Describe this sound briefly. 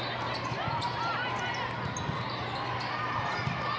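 Volleyballs being struck and hitting the floor, with sharp contacts scattered through a steady din of players' and spectators' voices in a large hall.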